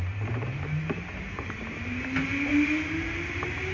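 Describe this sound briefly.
Kotoden Kotohira Line electric train starting away from a station stop.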